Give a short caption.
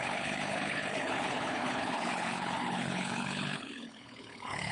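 Eicher 485 tractor's three-cylinder diesel engine running hard under load as it hauls a loaded soil trolley through mud.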